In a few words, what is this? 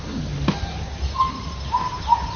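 bird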